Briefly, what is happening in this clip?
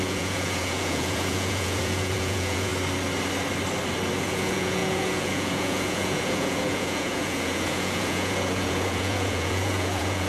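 Steady machinery din of a poultry processing line running, with a continuous low hum.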